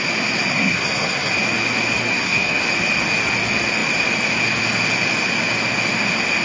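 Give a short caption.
Steady whirring rush with a constant high whine, from the Great Orme Tramway's haul cable running over the pulleys between the rails while the cable-hauled tram is being drawn up the track.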